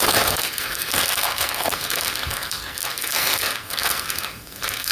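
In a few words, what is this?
plastic bag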